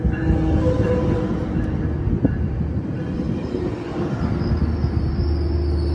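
Metrolink train of Hyundai Rotem bilevel coaches rolling slowly past as it brakes into the station, wheels rumbling on the rails. A high wheel squeal comes in near the end as it slows.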